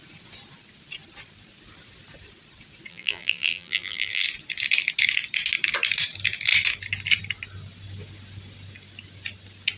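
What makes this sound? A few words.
doll clothes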